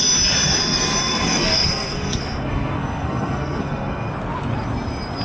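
Electric motor and gear drive of a 1/10 scale RC rock crawler whining at high pitch as it climbs out of a muddy puddle; the whine cuts off about two seconds in, after which it is fainter and farther away.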